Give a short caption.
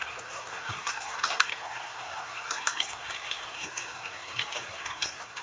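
HO-scale model train running past on sectional track, its coach wheels giving a steady stream of light, irregular clicks over a low hum.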